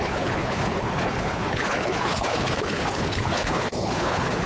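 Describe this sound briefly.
Steady rush of turbulent spillway tailwater below a dam.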